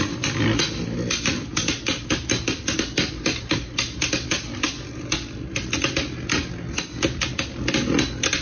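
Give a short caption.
Beyblade spinning tops whirring as they spin in a plastic stadium, with rapid sharp clacks as they strike each other.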